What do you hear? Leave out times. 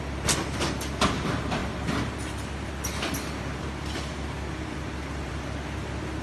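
Industrial veneer splicer machine running with a steady low hum.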